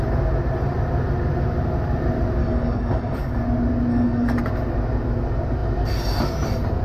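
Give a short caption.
Silver Fern diesel railcar running steadily through a rock tunnel, heard from the driver's cab: a continuous low engine drone with wheel-on-rail noise.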